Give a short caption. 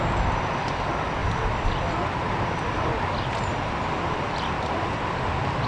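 Steady outdoor street background noise: a low rumble of traffic and idling vehicles with a faint steady tone and a few faint clicks.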